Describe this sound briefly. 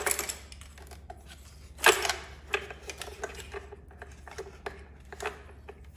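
Plastic wiring-harness connectors and braided cable being handled and pulled through a tight gap among motorcycle electrics, giving irregular clicks, rattles and rustling.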